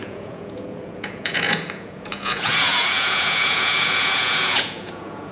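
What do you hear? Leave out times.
Light clicks and knocks of metal parts being handled on an aluminium electric-motor housing.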